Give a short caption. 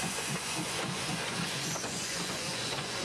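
Steam locomotive No. 58, a Wilmington & Western 0-6-0.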